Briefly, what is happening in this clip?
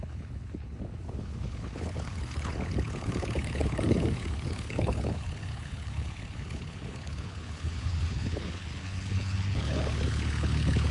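Eagle 150B light aircraft's piston engine and propeller.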